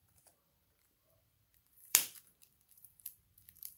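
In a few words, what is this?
piping bag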